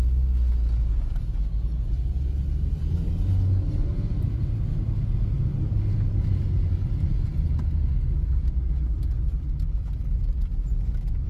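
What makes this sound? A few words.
car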